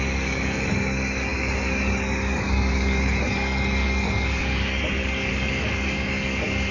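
Prusa 3D printer running a print: a steady whirring hum from its fans and stepper motors as the print head moves over the bed.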